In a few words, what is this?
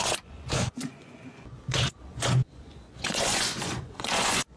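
slime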